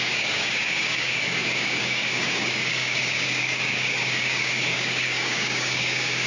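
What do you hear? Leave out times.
High-pressure spray wand of a self-serve car wash bay blasting mud and water off the bay floor: a steady, loud hiss with a constant low hum underneath.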